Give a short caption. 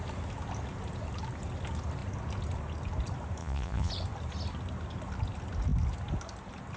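Terracotta fountain birdbath running steadily, water bubbling from its top and trickling down into the basin.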